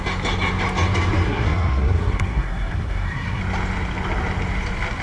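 Diesel engine of a high-reach demolition excavator running with a steady low drone while its arm breaks into the concrete building. Irregular crackling and clattering of breaking concrete and falling debris runs over the drone, with one sharp snap about two seconds in.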